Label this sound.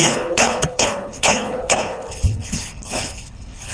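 hammer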